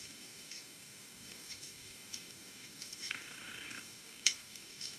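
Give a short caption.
Light metallic clicking and rattling of bolts and locking nuts being fitted and turned by hand on a steel flex plate at the crankshaft hub, in quick runs of ticks with pauses between and a few short scrapes.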